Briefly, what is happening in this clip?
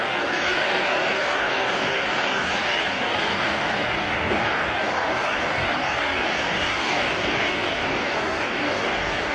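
Airbus A330 jet engines at high thrust.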